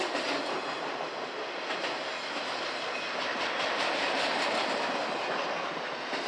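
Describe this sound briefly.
Freight train of autorack cars rolling past close by: a steady rumble of wheels on rail, with the clickety-clack of wheels over rail joints, growing louder at times.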